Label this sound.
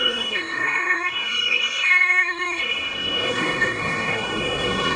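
siren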